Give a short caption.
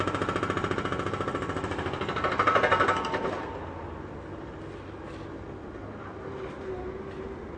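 Street traffic noise by tram-track construction work: vehicles passing in several stretches that swell and fade.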